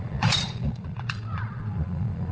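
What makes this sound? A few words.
airsoft gun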